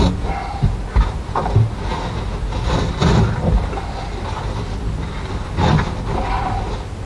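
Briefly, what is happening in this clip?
Irregular rubbing and scraping with scattered knocks, from hands and tools working on the stripped interior of a VW Beetle.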